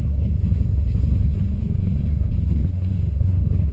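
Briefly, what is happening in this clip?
Porsche 911's air-cooled 3.0-litre SC flat-six, breathing through SSI heat exchangers and a Dansk muffler, starting up suddenly and running loud.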